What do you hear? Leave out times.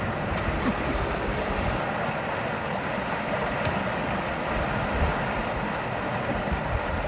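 Steady rush of water and wind from a sailboat under way under sail, even in level throughout, with small scattered peaks.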